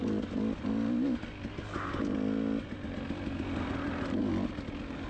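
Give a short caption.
Dirt bike engine revving up and falling back again and again while being ridden along a trail, with clattering knocks from the bike over rough ground.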